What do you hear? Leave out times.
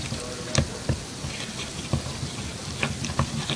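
Wooden craft stick stirring a wet glue mixture in a small plastic cup: faint, irregular squishy clicks and taps.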